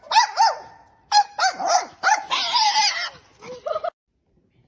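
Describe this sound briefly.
Small dog barking and yapping rapidly over and over while chasing a cat.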